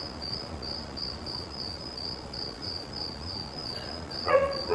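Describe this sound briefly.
Cricket chirping steadily: an unbroken run of evenly spaced high chirps at one pitch.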